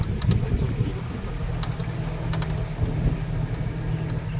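Vehicle engine and road rumble while driving slowly, with short bursts of rapid high clicking now and then. A bird chirps a few short rising notes near the end.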